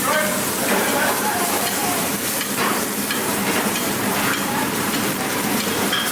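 Duck breast sizzling in its rendered fat in a steel frying pan, a steady hiss, with soft scrapes of a metal spoon basting it in the pan.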